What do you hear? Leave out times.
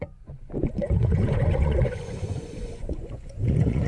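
A diver breathing through a regulator, heard underwater.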